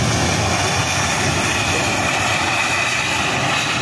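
Jet engines of an Airbus A320-232 airliner, IAE V2500 turbofans, running loud during the landing roll-out: a steady rushing noise with a high fan whine on top.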